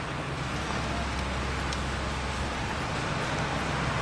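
Steady city street noise: a continuous low traffic rumble under an even hiss, with no single event standing out.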